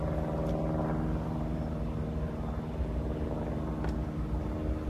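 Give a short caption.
A steady engine drone with a low rumble and held tones.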